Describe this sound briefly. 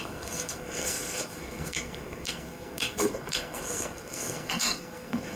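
Hand mixing rice and curry on a steel plate: soft squishes of wet rice and light, irregular clicks of fingers against the metal.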